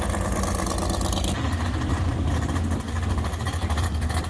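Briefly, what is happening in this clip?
Drag-race car engines running at low revs, a steady low rumble.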